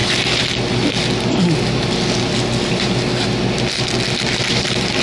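Plastic bags and cellophane wrapping rustling and crinkling as they are handled, with many small irregular clicks and ticks.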